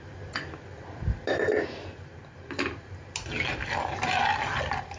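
Long metal spoon stirring thin tomato rasam in a stone kal chatti. It strikes the stone rim with two sharp clinks about one and a half seconds in, then scrapes and swishes through the liquid for a couple of seconds near the end.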